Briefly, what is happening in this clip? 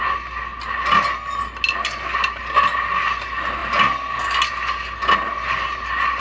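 Rolling ball sculpture running: 1/4-inch chrome steel balls rolling and clicking along stainless steel wire tracks while its gear-and-chain lift mechanism turns, giving a continuous patter of small metallic clinks.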